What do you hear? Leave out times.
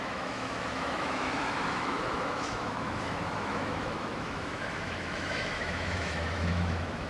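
Steady road-traffic noise that slowly grows louder.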